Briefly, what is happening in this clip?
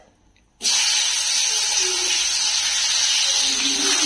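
Food sizzling steadily in hot oil in a cooking pan.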